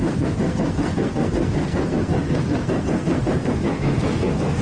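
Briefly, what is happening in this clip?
Steam locomotive under way, heard from its footplate: regular exhaust beats over a steady hiss of steam and the rattle and clatter of the running engine on the rails.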